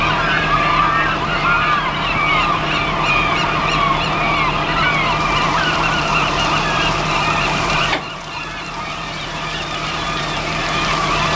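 A flock of gulls calling constantly, many overlapping cries, over the steady hum of the roll-off truck's idling engine. A sharp click comes about eight seconds in, after which the low rumble drops.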